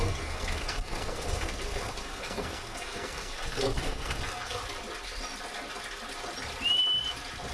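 A single short, steady whistled call from an oriental magpie-robin (kacer) sounds about six and a half seconds in, after a few fainter high squeaks. The breeder takes the calling for the female agitated at her opened nest. Beneath it are rustling of the nest's dry grass and a steady rushing noise like running water.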